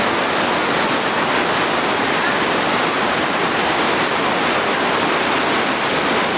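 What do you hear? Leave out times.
Underground cave lake in flood, its water pouring over rock as a torrent of white water.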